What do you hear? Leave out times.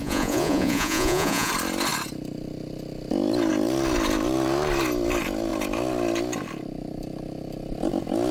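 ATV engine running under load while towing a box blade with rippers down through hard-packed dirt. Its pitch keeps rising and falling with the throttle, with a few short lulls between revs.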